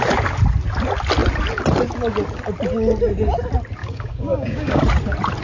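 People talking quietly over a low rumble of wind on the microphone, with one sharp knock about one and a half seconds in.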